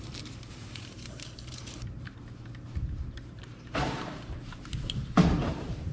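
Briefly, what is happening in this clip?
Small handling sounds of coffee being fixed in a paper cup: creamer cups opened and a stir stick working, with faint clicks and rustles.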